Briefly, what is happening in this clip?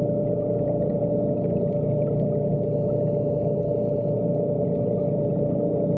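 Underwater diving scooter's motor and propeller running at a constant speed, heard underwater: a steady hum with an even whine.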